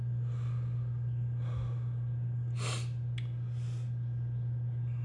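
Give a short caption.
A man breathing heavily.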